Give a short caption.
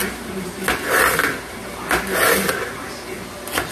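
Chef's knife slicing a green bell pepper on a cutting board: a series of short scraping cuts.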